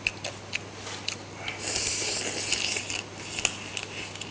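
Close-up eating sounds of a person biting into and chewing butter-grilled crayfish meat: scattered sharp clicks and smacks, with a longer hiss about two seconds in.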